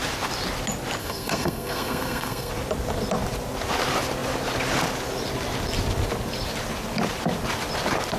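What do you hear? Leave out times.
Fabric collection bag being handled and clipped back onto the plastic body and frame of an electric push leaf vacuum: scattered sharp clicks and knocks with rustling, over a faint steady hum.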